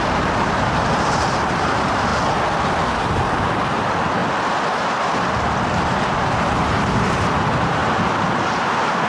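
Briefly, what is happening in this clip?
Steady rushing noise of a moving vehicle, even throughout with no distinct knocks or voices.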